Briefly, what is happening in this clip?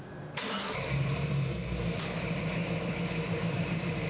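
Chevy 350 small-block V8 crate engine with a Holley carburettor running on an engine dyno.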